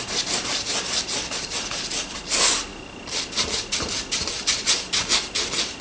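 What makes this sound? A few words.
paintbrush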